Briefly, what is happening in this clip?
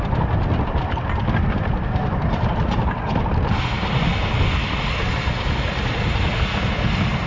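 Miniature 15-inch gauge 4-4-2 steam locomotive running along the track, with a rapid clatter of wheels on the rails, heard from the cab.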